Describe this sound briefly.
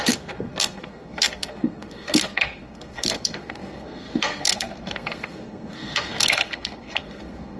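Hand ratchet wrench clicking in short, irregular runs while tightening the bolts that hold an ignition coil in place.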